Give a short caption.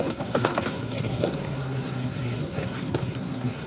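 Wooden pestle stirring and scraping thick peanut sauce in a mortar.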